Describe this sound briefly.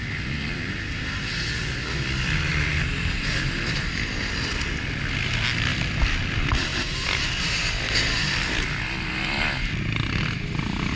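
Motocross bikes racing past, their engines revving up and falling away in pitch over and over.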